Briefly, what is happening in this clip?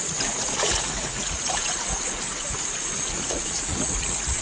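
Shallow stream water flowing and trickling steadily, close to the microphone, with a few brief knocks.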